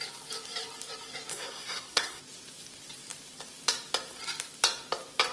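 Minced garlic sizzling softly in oil in a stainless steel wok as a stainless steel spatula stirs and scrapes it, sautéing the garlic until fragrant. Sharp clicks of the spatula against the wok come once midway and several times in the second half.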